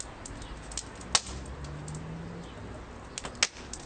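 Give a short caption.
Scattered sharp clicks and taps of a silicone pastry brush dabbing egg wash onto raw dough buns in a metal pan and against a glass bowl, over steady outdoor background.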